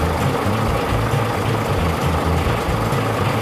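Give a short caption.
A truck engine running steadily with a low rumble.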